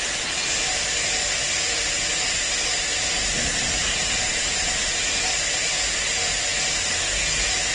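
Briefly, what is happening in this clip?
Handheld electric angle grinder running steadily with a red abrasive disc pressed against the edge of a knife blade cut from old saw-blade steel. It makes a steady high whine over a hiss of metal being ground.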